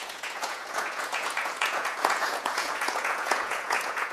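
Audience applauding, starting abruptly and building over the first second.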